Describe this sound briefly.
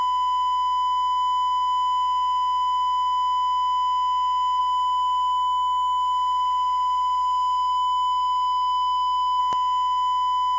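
Steady 1 kHz reference tone.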